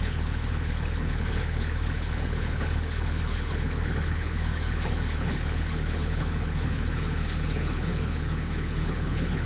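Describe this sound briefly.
Massey Ferguson 254S tractor's diesel engine running steadily under load, pulling a Welger WSA 350 baler through the hay.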